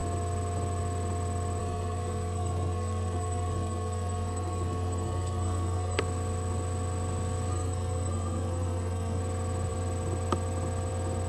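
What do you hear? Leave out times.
Steady low hum with faint thin tones above it that drift slowly upward in pitch, and a few faint isolated clicks.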